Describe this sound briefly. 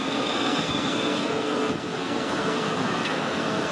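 South Western Railway Class 450 Desiro electric multiple unit moving along the platform close by. Steady rumble of wheels on rail with a faint whine from its electric drive.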